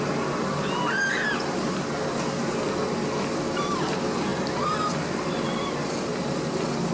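Very young Ragdoll kitten mewing: a thin, high-pitched mew about half a second in, the loudest, then two shorter, fainter mews around three and a half and four and a half seconds in.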